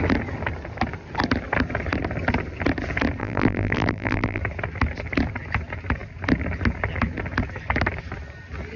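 Repeated knocks and rustling, about two to three a second, from a workout on a gym cardio machine with a hand-held phone.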